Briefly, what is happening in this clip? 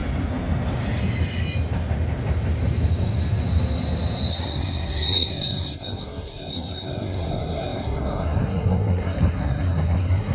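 Double-stack intermodal freight cars rolling past, with a steady low rumble of steel wheels on rail.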